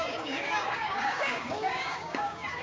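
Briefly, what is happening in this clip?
Many children's voices chattering and calling out over one another as they play together.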